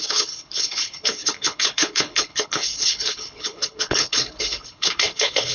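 Foam-pad ink blending tool swiped over the edges of a folded paper envelope in quick repeated strokes, several a second, a scratchy brushing against the paper.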